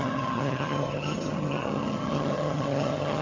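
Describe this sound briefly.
ATV engine running hard at high revs, its pitch wavering slowly up and down.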